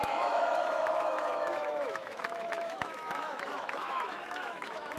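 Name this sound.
crowd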